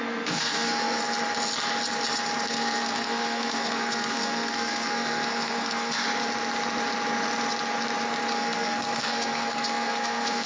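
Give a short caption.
MIG welder's arc crackling and hissing in two runs while welding up steel.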